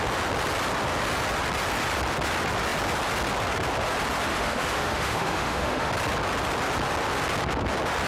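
Steady loud rush of tyre and wind noise from a car driving through a road tunnel, with no breaks or distinct events.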